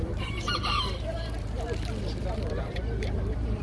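A rooster crows once, briefly, about half a second in, over faint background voices and a steady low rumble.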